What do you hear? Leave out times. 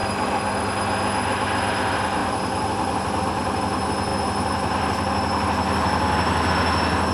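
Hoover front-loading washing machine on its first intermediate spin with an unbalanced, over-sudsed load: a steady motor and drum hum with a high whine that slowly rises in pitch, and a few brief swishing surges along the way.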